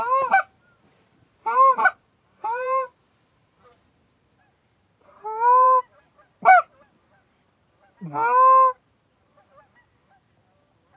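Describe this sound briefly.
Canada geese honking.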